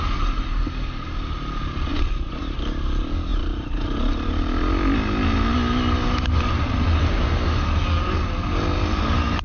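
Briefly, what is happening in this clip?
250cc four-stroke motocross bike engine heard from the bike's onboard camera while riding the track, revs rising and falling continuously.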